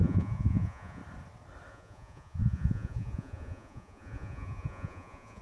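Low rumbling buffeting on the phone microphone, in bursts of about a second near the start and again around two and a half seconds in, over the faint, distant baying of black and tan coonhounds running a coyote.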